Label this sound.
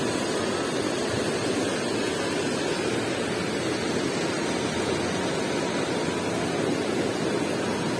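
river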